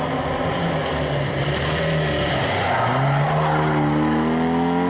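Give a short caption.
A historic rally car's engine revving hard through the stage, its pitch climbing and dropping several times as it shifts gears and comes off the throttle for the hairpin.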